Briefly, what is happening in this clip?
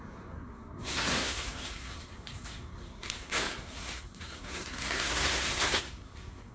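Rustling and scraping bursts from a cardboard box and its packing being handled, several times.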